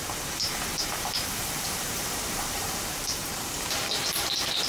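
Zucchini fritters frying in vegetable oil over medium heat: a steady sizzle with scattered sharp crackles, which come thick and fast about four seconds in.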